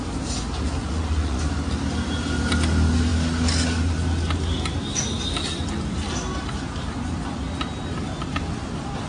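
Street background noise: a steady low traffic hum that swells about one and a half to three and a half seconds in, with a few short clicks scattered through it.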